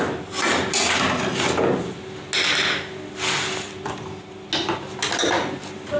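Steel measuring tools, a combination square and ruler, set down and shifted on a wooden workbench: a series of short knocks and scrapes, with a sharper knock about five and a half seconds in. A faint steady hum lies underneath.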